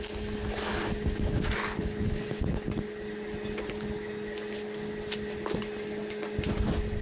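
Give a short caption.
Scattered light knocks, clicks and a brief rustle of hands working on a motorcycle seat, over a steady electrical hum.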